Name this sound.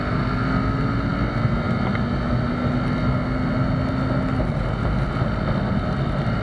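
motorcycle engine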